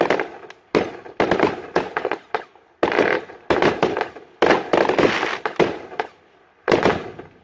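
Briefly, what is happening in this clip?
Aerial fireworks bursting in a professional display.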